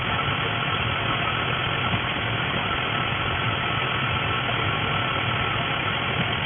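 Steady hiss and hum of dental equipment running during teeth scaling, with no breaks or sudden sounds.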